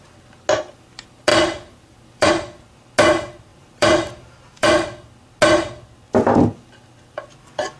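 A hammer striking a tungsten carbide ring held in pliers on a wooden cutting board: nine sharp blows, a little under one a second, each with a brief metallic ring. Near the end come a few lighter clicks as the ring is handled.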